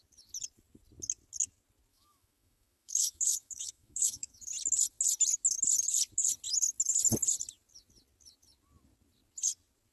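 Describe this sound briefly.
African pipit nestlings giving high, rapid begging calls in quick runs.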